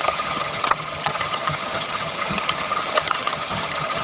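Steady rain falling, picked up by a trail camera's microphone as an even hiss, with a few sharp ticks.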